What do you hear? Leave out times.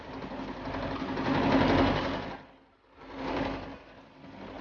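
Small vintage tractor's engine chugging at a rapid, even beat.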